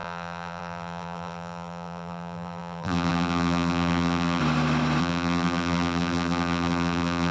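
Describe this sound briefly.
A farm tractor engine running steadily.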